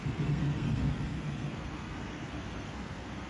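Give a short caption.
Steady hiss of heavy storm rain.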